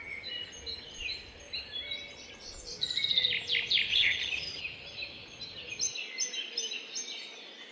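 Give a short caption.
Several songbirds singing, a mix of short chirps and quick trilled phrases.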